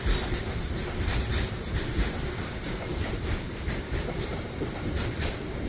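Container freight train's flat wagons rolling past, a steady low rumble with the wheels clattering on the rails in quick, irregular clicks.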